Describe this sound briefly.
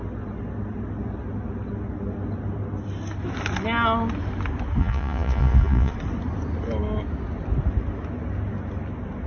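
Steady low background rumble.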